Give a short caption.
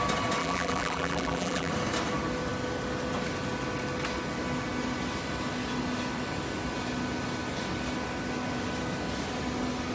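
Automatic horizontal hydraulic baler running: a steady machine hum and whine.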